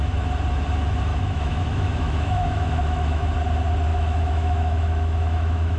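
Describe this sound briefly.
Vehicle driving, a steady low engine and road drone with a constant whine above it.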